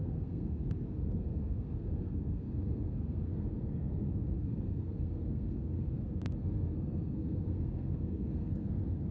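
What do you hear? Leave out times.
Airliner cabin noise on the approach to landing: the steady, loud rumble of the engines and airflow.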